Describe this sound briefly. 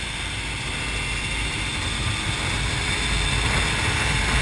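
Suzuki SV650's V-twin engine running hard at track speed, its pitch rising and falling through the corners with a couple of abrupt jumps, under heavy wind rush on the bike-mounted camera.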